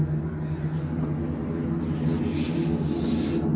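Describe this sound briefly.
Steady low mechanical drone with several constant low tones, heard from inside a helicopter cockpit.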